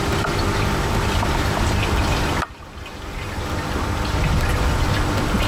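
Water swirling and trickling in a vortex demonstration tube as it drains down through a central hole, with a low wind rumble on the microphone. A sharp click about two and a half seconds in, after which the sound drops away and slowly builds back.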